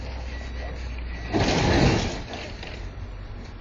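Delivery box truck's engine running as it drives across gravel. A loud, rough burst of noise swells up about one and a half seconds in and dies away within a second. The sound cuts off abruptly near the end.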